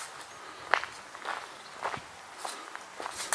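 Footsteps of a person walking at a steady pace, each step a short crisp scuff, a little over half a second apart.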